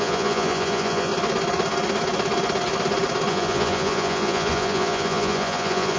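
CNY E900 computerized embroidery machine stitching steadily, its needle running at a fast, even rhythm over a constant motor hum.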